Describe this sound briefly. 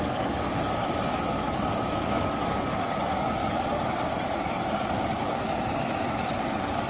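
Lovejeet Crop Star combine harvester running steadily as it cuts paddy: its diesel engine works together with the turning reel, header and threshing gear in one continuous, even machine noise.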